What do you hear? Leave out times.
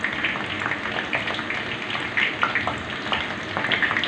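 Ketupat palas, leaf-wrapped glutinous rice parcels, deep-frying in a wok of hot oil: a steady sizzle dense with small crackles and pops.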